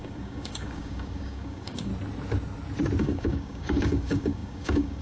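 Typing on a computer keyboard: a few scattered key clicks, then a quick run of keystrokes from about two and a half seconds in.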